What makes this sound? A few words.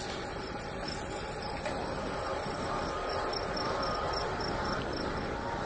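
cricket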